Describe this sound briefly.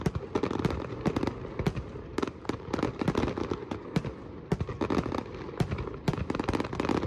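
Fireworks going off: a dense, continuous run of rapid bangs and crackles with no pause.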